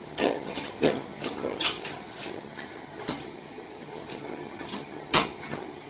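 Someone handling things at a kitchen cupboard: a string of sharp clicks and knocks, with the loudest knock about five seconds in.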